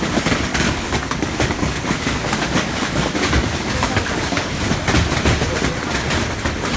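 Heavy hailstorm: a loud, continuous clatter of hailstones pelting down, countless sharp impacts over a steady rushing roar.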